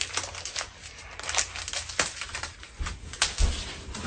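Plastic packaging crinkling in the hands, a run of irregular crackles that grows a little louder and busier near the end, with a couple of dull knocks.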